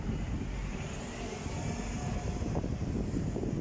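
Red double-decker bus driving past on a city street: steady engine and tyre rumble, with a faint high whine swelling and fading in the middle.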